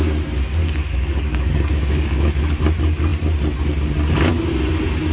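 Car engine catching at the start and then idling with a loud, deep, steady rumble just after start-up. There is a short hiss about four seconds in.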